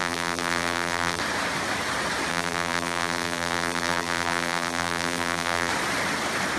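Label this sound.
stream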